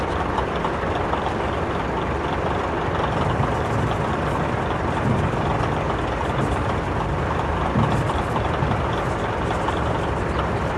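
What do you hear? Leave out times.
Steady rumble of a moving vehicle, engine and road noise running evenly, with a couple of small knocks.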